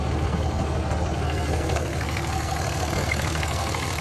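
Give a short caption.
2006 Dodge Ram 2500's 5.9-litre Cummins inline-six turbodiesel idling steadily.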